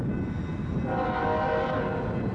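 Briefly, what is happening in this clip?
Air horn of a Norfolk Southern ET44AC diesel locomotive leading a freight train, sounded in separate blasts.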